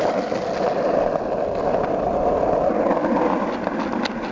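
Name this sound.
skateboard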